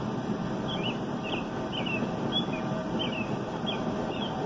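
A songbird chirping: a string of short, quick slurred notes, about two a second, starting about a second in, over a low steady background rumble.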